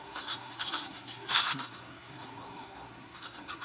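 Clear plastic cups being handled: light scraping and tapping, with a brief louder rustle about one and a half seconds in.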